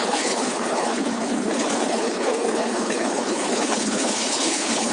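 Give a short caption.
Kalni Express passenger train of Bangladesh Railway running at speed, a steady loud rumble of wheels on the rails with scattered clicks over the top.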